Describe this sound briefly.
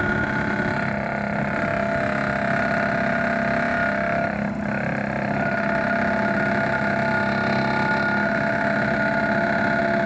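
John Deere excavator's diesel engine running steadily, with a steady whine over the low hum.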